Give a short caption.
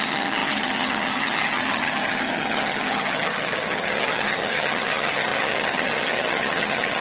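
Wheel Horse garden tractor and the push-mower engine of a homemade front-mounted brush hog, both running steadily under load as the blade cuts through saplings and brush.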